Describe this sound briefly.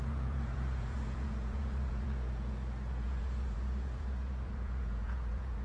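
Steady low rumble of a slowly moving car.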